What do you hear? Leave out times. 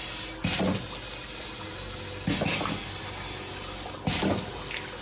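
Pneumatic double-head piston filling machine cycling continuously, filling with water.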